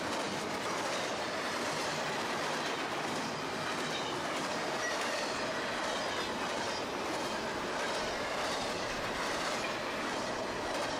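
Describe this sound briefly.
CSX intermodal freight train of double-stack well cars passing close by, a steady loud rumble with the rhythmic clickety-clack of its wheels over the rail joints.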